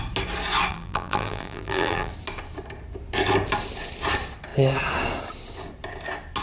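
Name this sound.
file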